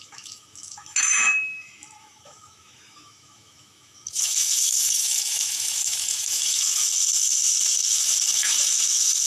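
Onion pakoda batter dropped into hot oil in a kadhai: a steady deep-frying sizzle starts suddenly about three and a half seconds in and grows a little louder as more pakodas go in. Before that, a single short clink about half a second in.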